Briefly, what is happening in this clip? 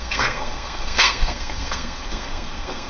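Battered fish balls on skewers deep-frying in a pan of hot oil: a steady sizzle, with several sharp clicks.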